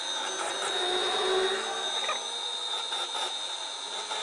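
Pillar drill press running faintly with a steady high whine, its 12 mm bit countersinking screw holes in a steel plate.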